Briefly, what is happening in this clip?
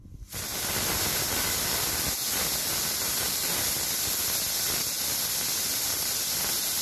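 Pressure cooker's weight valve venting steam.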